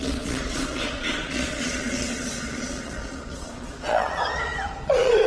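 A long, drawn-out fart with a steady buzzing pitch that fades about three and a half seconds in, wet enough to be called "not a fart, that was poo". Short bursts of laughter follow near the end.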